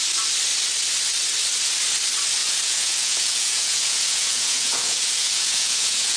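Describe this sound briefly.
Plaice fillets frying on a hot flat-top griddle.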